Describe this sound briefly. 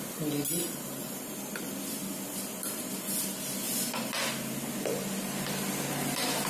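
Kitchen utensils being handled: scattered clinks and knocks of metal spoons and a plastic food-chopper bowl, over a low steady hum.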